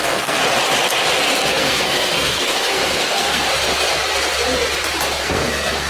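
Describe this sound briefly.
Lionel model freight cars rolling over three-rail track with a mechanical rattle, getting quieter as the train moves away.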